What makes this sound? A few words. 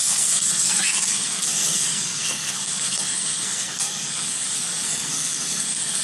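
insects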